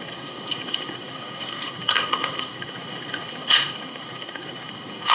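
Handling of 3D-printed plastic transmission parts: a few light plastic clicks and knocks as small pieces are set down on cardboard and the model is picked up and turned, the loudest a sharp knock near the end.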